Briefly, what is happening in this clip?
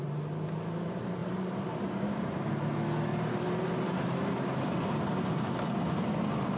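Stock 2003 Toyota Camry engine, heard inside the cabin, revving up under full acceleration. Its pitch and loudness climb steadily toward about 6,000 rpm.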